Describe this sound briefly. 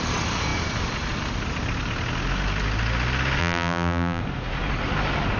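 Car driving through city traffic: steady road and engine noise.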